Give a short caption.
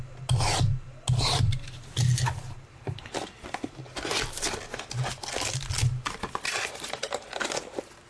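Hands unwrapping and opening a sealed box of trading cards: cellophane and cardboard handled in irregular bursts of scraping and crinkling.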